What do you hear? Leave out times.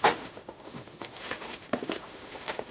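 Plastic wrapping on a sealed trading card box crinkling and tearing as it is handled, in irregular crackles with several sharper rips.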